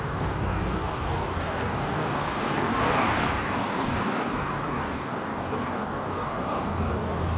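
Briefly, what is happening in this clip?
Outdoor wind-and-traffic noise: a steady rushing haze under a low engine hum.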